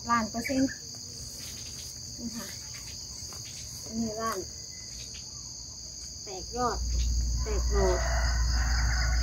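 Steady high-pitched insect chorus, two even tones that run without a break. A few short pitched calls sound over it near the start and again mid-way, and a low rumble comes in about six and a half seconds in.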